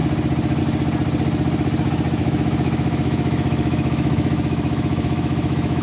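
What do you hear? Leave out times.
A boat's engine running at a steady pace, with water rushing and churning along the hull.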